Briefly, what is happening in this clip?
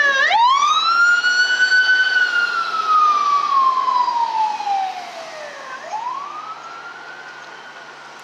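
Emergency ambulance siren.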